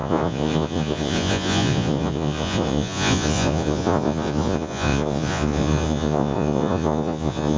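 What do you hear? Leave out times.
Twin Suzuki outboard motors running as the boat trolls through choppy water, a steady drone mixed with wind buffeting the microphone and water rushing past the hull.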